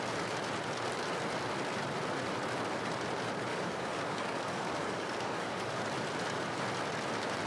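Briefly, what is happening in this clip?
Heavy rain falling steadily on corrugated metal roofs and leaves, a dense, even hiss with no thunder.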